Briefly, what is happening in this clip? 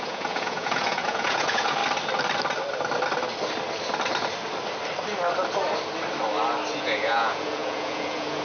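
Interior of a Volvo Olympian double-decker bus under way.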